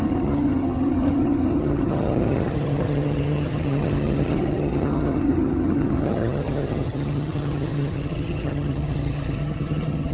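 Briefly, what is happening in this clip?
Enduro motorcycle engine running continuously while riding off-road, its pitch repeatedly rising and falling with the throttle.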